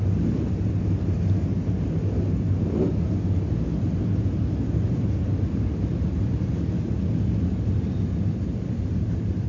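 Steady low rumble of outdoor background noise, with no speech.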